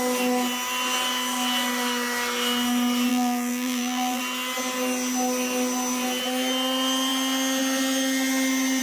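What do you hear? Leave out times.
Hand sanding a pine board with a folded square of abrasive paper: short spells of scratchy rubbing strokes.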